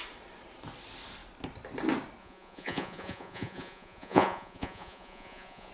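Small hard objects being handled and knocked against a wooden desk: scattered clicks and knocks, the loudest a little past four seconds in.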